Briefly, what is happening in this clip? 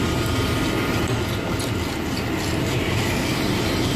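Drum coffee roaster running mid-roast: the drum and fan run steadily while the beans tumble and rasp inside.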